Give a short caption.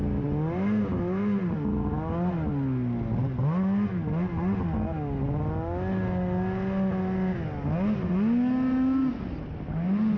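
Polaris RMK 800 snowmobile's two-stroke twin engine under way.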